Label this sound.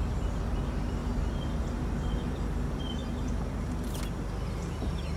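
car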